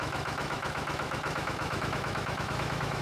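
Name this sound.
tractor engine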